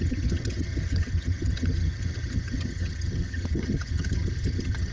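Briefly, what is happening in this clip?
Underwater sound just below a wave-stirred surface.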